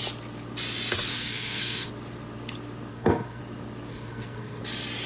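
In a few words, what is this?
aerosol spray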